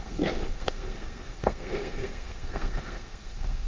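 A hinge-cut tree being rocked back and forth by hand: a few faint, scattered cracks and rustles from the wood and branches.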